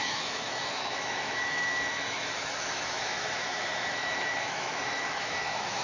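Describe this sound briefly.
Handheld hair dryer running steadily, blowing on a cellophane shrink-wrap bag to shrink it, with a steady high whine.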